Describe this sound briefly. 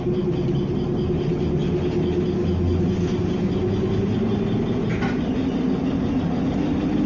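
ZiU-682 trolleybus running, a steady hum whose pitch slowly rises and falls as it speeds up and slows down.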